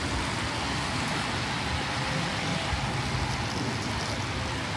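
Steady hiss of traffic on a wet city street in the rain, with a low engine hum from a passing or idling vehicle joining about two seconds in.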